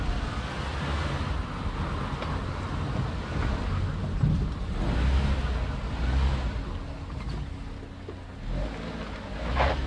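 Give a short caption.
A car driving slowly, heard from the car: a steady low engine and road rumble that swells and eases.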